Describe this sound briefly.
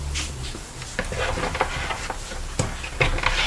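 Thick homemade liquid laundry soap being poured into a plastic bottle, the liquid running in with a wet, splashy sound, amid clicks and rustles of plastic being handled.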